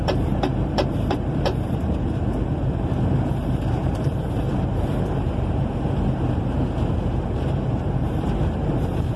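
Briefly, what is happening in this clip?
Inside a truck cab at highway speed: the engine drones steadily under road noise from the wet highway.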